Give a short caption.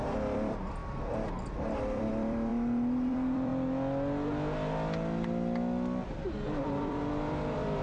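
Classic Porsche 911's air-cooled flat-six heard from inside the cabin, accelerating hard. The engine note climbs in pitch through each gear and drops at every upshift, several times over.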